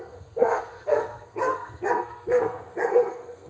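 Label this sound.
dog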